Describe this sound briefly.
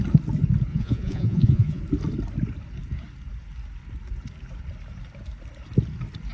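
Muffled underwater water noise picked up by a submerged camera: water rushing and sloshing over the housing in uneven surges as the snorkeler swims, with scattered faint clicks.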